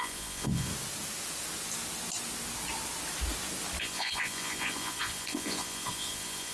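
Metal spoon clinking and scraping against a ceramic bowl while scooping egg fried rice, with soft chewing. A sharp clink comes near the start, then a dull thump, and a run of small clicks and scrapes about four to five and a half seconds in.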